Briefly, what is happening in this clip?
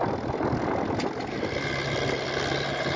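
Tractor diesel engine running under load as a Mahindra Yuvo hauls a trolley heaped with earth through mud. The engine note shifts up and down several times.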